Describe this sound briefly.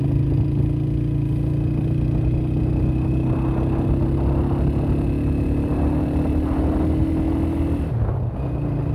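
Motorcycle engine running at road speed, with wind rushing over the microphone.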